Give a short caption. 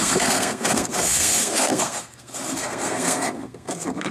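Cardboard box and plastic packaging being handled by hand: irregular rubbing and scraping in bursts, with short pauses.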